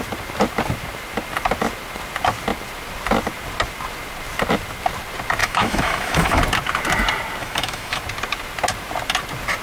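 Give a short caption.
Irregular small clicks and taps of hands and a tool working at plastic trim under a car's centre console, undoing a T20 Torx screw in a tight spot, with a few sharper clicks among them.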